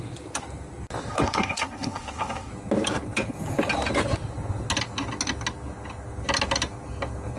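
Steel spanners clicking and clinking on a fuel-line union nut as it is worked onto the top of a car fuel filter and tightened: irregular metallic clicks in small clusters, the loudest about one and a half seconds in.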